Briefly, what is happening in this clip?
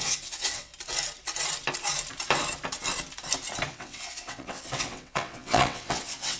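Caked grease and dirt being scraped off a perforated steel tractor foot plate with a metal blade.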